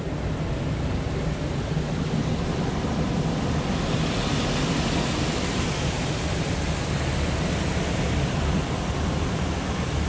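Water from car wash spray arches pouring and spraying over a van's windshield and body, heard from inside the cab as a steady rushing hiss, a little stronger about three and a half seconds in, over a low steady hum.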